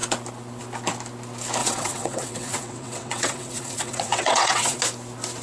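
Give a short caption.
A small notebook handled and closed by hand.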